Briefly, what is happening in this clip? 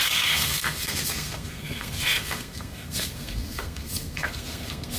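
Sheet of Tant origami paper rustling and crinkling as it is folded and creased by hand into a tessellation.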